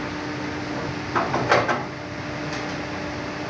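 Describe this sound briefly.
Rubber vacuum molding hydraulic press running with a steady hum from its hydraulic power unit as the press opens.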